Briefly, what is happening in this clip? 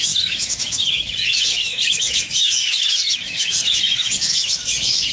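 A large flock of budgerigars chattering with dense, unbroken high chirping, with wings fluttering now and then as birds hop about while feeding.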